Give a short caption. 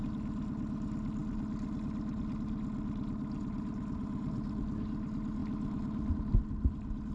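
Boat motor running steadily at trolling speed, a low even hum with a steady tone. Late on come some low thumps and one sharp knock, after which the motor sounds quieter.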